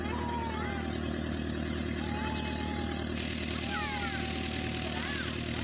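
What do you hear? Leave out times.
Light aircraft's piston engine running steadily at low taxi power, an even drone with no change in pitch, while short gliding whistled notes sound several times above it.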